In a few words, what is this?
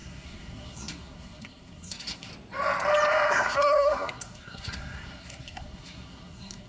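rooster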